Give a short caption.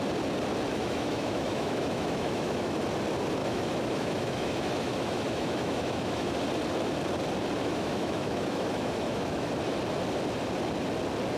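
Skyranger microlight's engine and propeller running at a steady, unchanging drone in level flight, heard from on board.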